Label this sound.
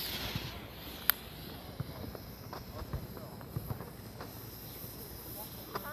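smoke flare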